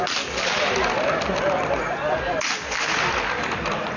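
Two blank-pistol shots a little over two seconds apart, each a sharp crack with a brief echo: the gunfire test fired while a dog heels off-lead in IPO obedience.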